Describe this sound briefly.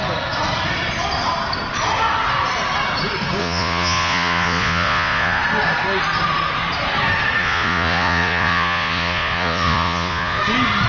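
A basketball bouncing on a hardwood gym floor during play, with indistinct voices of players and spectators carrying in the large hall.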